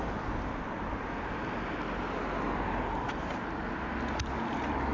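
Steady roadside traffic noise heard while riding along a road, with two light clicks about three and four and a half seconds in.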